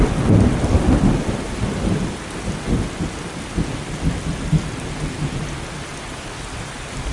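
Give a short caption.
Steady rain falling on leafy trees.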